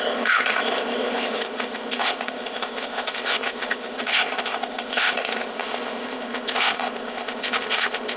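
Packing tape pulled off a handheld tape dispenser in a series of short strips and pressed onto cardboard box flaps, about ten uneven tearing strokes with the loudest about half a second in.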